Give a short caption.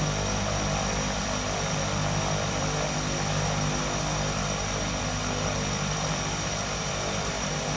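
De Havilland Canada DHC-6 Twin Otter's two PT6A turboprop engines running at taxi power: a steady propeller drone under a thin, high turbine whine.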